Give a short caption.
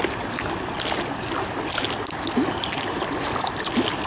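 Small waves lapping and splashing against a concrete shore, a steady wash of water, with scattered small clicks from hands handling fishing tackle.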